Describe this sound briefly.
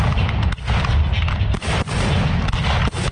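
Aerial fireworks going off in a rapid, unbroken barrage of booms and crackling bursts, many shells overlapping with no pause.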